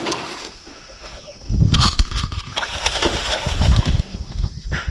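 A hooked bass splashing and thrashing at the water's surface beside the boat, in irregular bursts of splashing that grow louder about two seconds in, over a heavy low rumble.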